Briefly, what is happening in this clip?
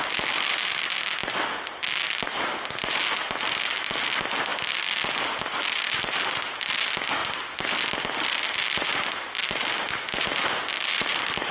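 Hallmark Fireworks 'Fast and the Furious' multi-shot firework barrage firing: a rapid, unbroken run of launch shots and bursts.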